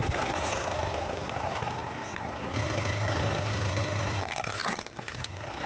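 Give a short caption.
A car engine idling while a tyre rolls onto hard plastic toys and crushes them, with clusters of sharp cracking and snapping plastic, several times over.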